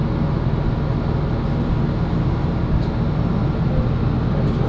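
Steady low background rumble, like room or ventilation noise, with a couple of faint clicks.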